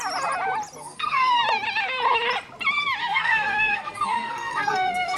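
A pack of African wild dogs gives many overlapping high-pitched whining calls that waver up and down in pitch, with a brief dip about two and a half seconds in.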